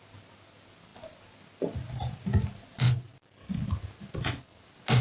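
A few faint, scattered clicks from a computer mouse and keyboard against near silence.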